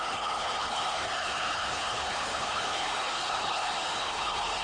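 Hot air rework station blowing a steady hiss of hot air, warming the circuit board and the USB socket gradually before desoldering.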